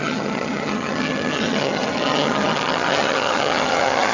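Radio-controlled model seaplane's engine and propeller buzzing at high revs, its pitch climbing in the second half as the throttle opens.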